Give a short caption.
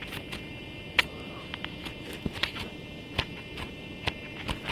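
Handling noise on a handheld camcorder: irregular sharp clicks and taps of buttons and controls being pressed on the camera while its menu and zoom are worked, over a faint steady hiss.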